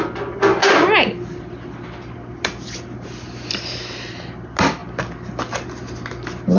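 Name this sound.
craft supplies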